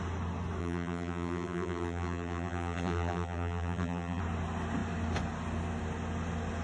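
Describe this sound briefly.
Caterpillar skid steer loader's diesel engine running steadily as the machine drives about, a low, even hum with a few faint clicks.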